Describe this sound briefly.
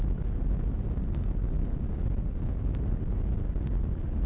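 Deep, loud, steady rumble of earthquake ground shaking, a simulated sound for strong shaking.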